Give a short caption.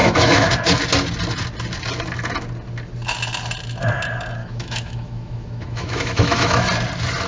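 Handfuls of small gravel pebbles dropping from the fingers into a glass jar, clinking and rattling against the glass in several separate spells.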